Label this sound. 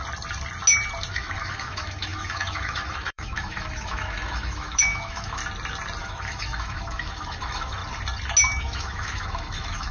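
water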